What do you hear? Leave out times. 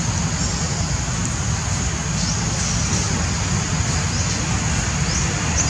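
Outdoor woodland ambience: a steady high-pitched insect drone over a low rumble.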